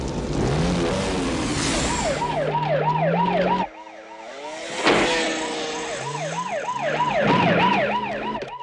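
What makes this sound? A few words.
police siren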